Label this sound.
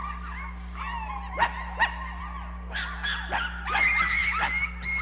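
puppy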